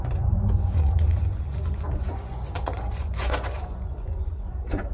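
Light clicks and rustles of small clarinet keys and pads being handled while new pads are fitted, with a cluster of them near the middle and a sharper click near the end, over a steady low hum.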